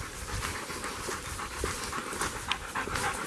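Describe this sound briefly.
German shepherd panting steadily from the heat.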